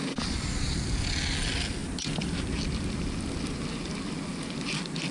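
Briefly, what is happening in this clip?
Baitcasting reel being cranked, its gears giving a steady low whirr as line is wound in.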